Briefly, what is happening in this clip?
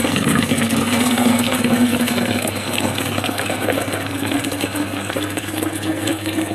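Running water pouring into a bottle, the pitch rising steadily as the bottle fills.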